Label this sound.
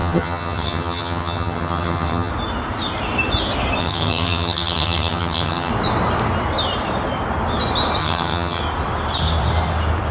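birds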